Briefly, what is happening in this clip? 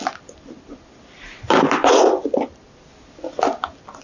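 A wire whisk beating egg yolks and meringue in a glass bowl, its wires clicking rapidly against the glass.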